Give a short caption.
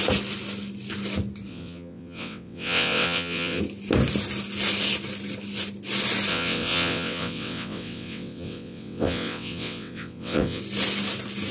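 An old hand masher tamping cooked meat down into a plastic bag.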